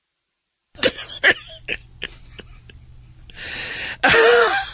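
Dead air on a radio broadcast: about a second of total silence, then an open line with a low hum and a run of small clicks, and a man clearing his throat near the end as the newscaster struggles to start his newscast.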